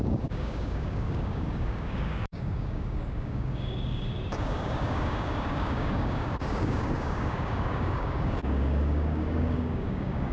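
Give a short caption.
Wind rushing over the microphone and the low rumble of a car driving at speed on an open road, with traffic noise.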